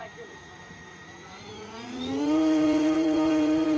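RC model airplane's motor and propeller throttling up for a hand launch: a faint steady whine rises in pitch about two seconds in, then holds loud and steady.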